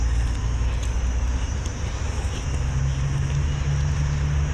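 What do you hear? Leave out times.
Rural outdoor ambience: a steady high-pitched insect chirring over a low steady rumble, with a few faint soft clicks.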